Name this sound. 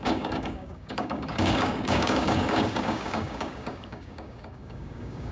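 diving splash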